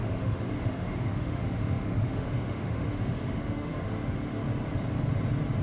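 Steady rumble of engine and road noise inside the cabin of a car driving along a street.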